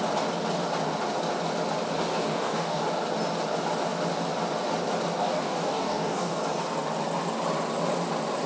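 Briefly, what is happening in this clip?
Diesel injection pump test bench running steadily, driving an Isuzu 4JB1 distributor-type injection pump during calibration: an even, unbroken mechanical running noise.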